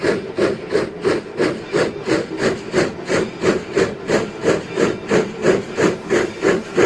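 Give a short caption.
Polson Logging Co. 70 steam locomotive working hard.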